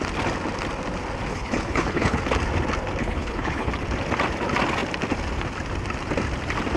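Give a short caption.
Continuous noise of riding a bicycle: tyres rumbling and crackling over the road surface, with wind buffeting the microphone.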